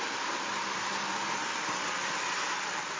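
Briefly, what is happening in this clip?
Lionel 736 O-gauge steam locomotive running a train of about ten cars around three-rail track: a steady rolling and motor noise with no clear beat.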